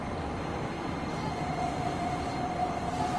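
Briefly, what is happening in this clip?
Nagoya City Subway 6050 series train heard from inside the car, running with a steady rumble.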